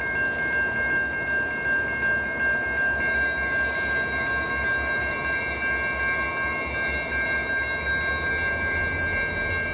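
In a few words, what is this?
crossing bell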